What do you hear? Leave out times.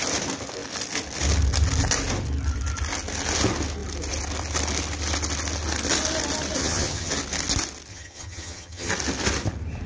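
Clear plastic wrapping crinkling as hands work it off a pair of sneakers.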